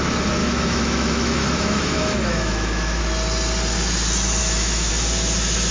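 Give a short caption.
Van-mounted engine-driven compressor running steadily.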